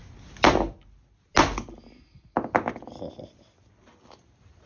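Two heavy sledgehammer blows on a dolomite boulder, about a second apart, each a sharp crack. A second later come a few lighter clicks and knocks as the rock and its pieces shift on the concrete floor.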